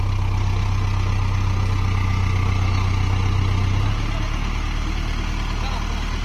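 Diesel tractor engine running steadily under the stuck tractor's effort to climb a rear wheel out of a muddy ditch, a deep even hum. About four seconds in it drops to a lower, rougher note.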